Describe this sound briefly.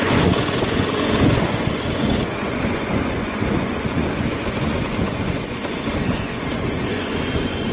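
KTM Super Adventure's V-twin engine running steadily while riding at moderate speed, heard under heavy wind and road rush on the onboard camera's microphone.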